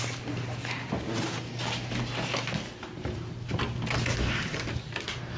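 Handling noise: scattered clicks, taps and rustles as a small flashlight is picked up and a handheld phone is carried about, over a steady low hum.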